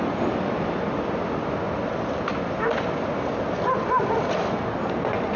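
Steady outdoor background noise with no train passing, broken by a few sharp clicks and two short high chirps about three and a half seconds in.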